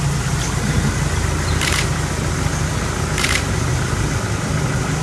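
Steady low motor hum, with two short sharp sounds about one and a half and three seconds in.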